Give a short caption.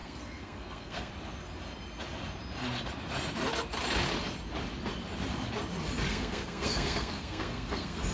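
New York City Subway train of R160 cars pulling in and passing close by, growing louder as it nears. Its wheels clack over the rail joints.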